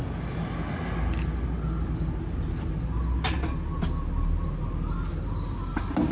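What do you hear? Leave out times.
Outdoor ambience with small birds chirping over and over.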